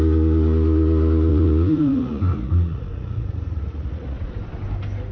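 Honda 160 motorcycle's single-cylinder engine held at steady revs, then the revs fall away over about a second as the bike rolls off and slows, settling to a quieter low running sound.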